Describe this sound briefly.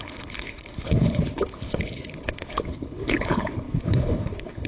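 Water sloshing and gurgling close to the microphone, with irregular swells and scattered sharp knocks and splashes.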